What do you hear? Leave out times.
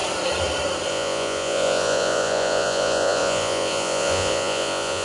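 Hand-held hair dryer running steadily, blowing on a wet, freshly bathed chicken to dry its feathers; its rush of air gets a little louder a few times.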